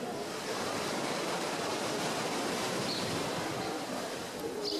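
Ocean surf washing onto a sandy beach: a hiss of breaking water that builds over the first couple of seconds and then slowly eases off.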